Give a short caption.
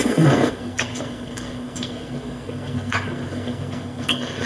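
Eating utensils clicking and scraping against a bowl of food in irregular short knocks while the food is stirred and eaten, over a faint steady hum.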